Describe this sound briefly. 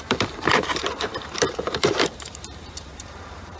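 Hands working a cut ballistic gel block on a wooden stand.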